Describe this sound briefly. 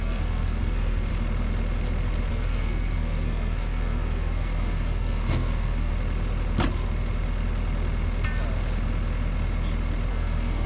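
Mini excavator engine idling steadily.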